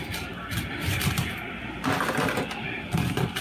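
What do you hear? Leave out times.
Tater tots being picked out of an aluminium foil pan and dropped onto plates by hand: irregular light clicks, taps and rustles, with crinkling of the foil pan and a couple of sharper knocks.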